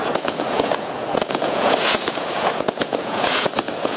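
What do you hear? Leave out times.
Steengoed Viper firework cake firing.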